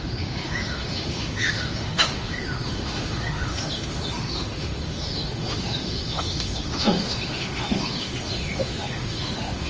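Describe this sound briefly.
Many short, high chirping calls repeated throughout, with a few longer calls mixed in.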